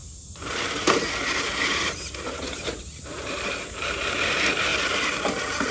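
Traxxas radio-controlled crawler truck's electric motor and gears whirring as it drives, starting and stopping in short spurts, with a sharp click about a second in.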